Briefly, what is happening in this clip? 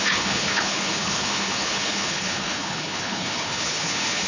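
Citizen L32 sliding-head CNC lathe running: a steady machine hum with hiss.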